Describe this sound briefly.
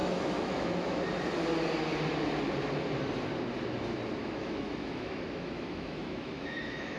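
81-717/714 metro train pulling into the station and braking to a stop. The traction motor whine falls steadily in pitch as it slows.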